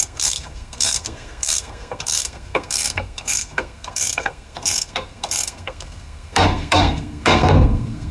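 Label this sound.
ratchet wrench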